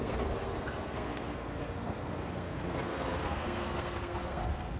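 Steady wind and sea noise aboard a fishing boat at sea, an even rushing without distinct events.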